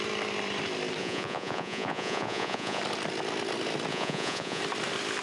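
Chainsaw running steadily under load, cutting through the trunk of a large Pisonia tree being felled.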